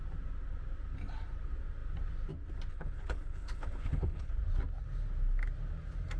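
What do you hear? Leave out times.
A large black plastic housing being handled, shifted and turned over on a tabletop while it is taken apart: heavy low bumps and rubbing, with many small metallic clicks and clinks from loose screws and a screwdriver.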